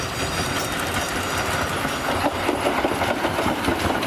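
Steam locomotive hauling a train of passenger coaches past, with a steady clatter of wheels on the rails.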